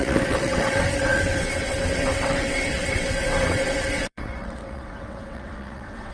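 Truck-mounted crane running steadily with a constant whine while it lifts a shipping container on slings. About four seconds in, the sound drops abruptly to a quieter level.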